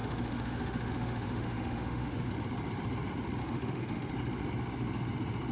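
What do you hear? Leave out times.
Mahindra Arjun Novo 605 DI tractor's four-cylinder diesel engine running steadily, driving a tractor-mounted harvester.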